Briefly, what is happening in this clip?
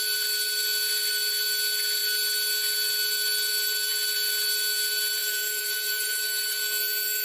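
Small power drill running steadily as it bores window holes in a plastic model's hull, a constant high-pitched whine with several tones.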